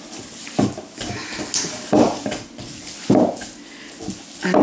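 Soft kougelhopf yeast dough being kneaded by hand in a glass bowl, with raisins being worked into it: four soft thumps, about one a second, as the dough is pressed and turned against the bowl.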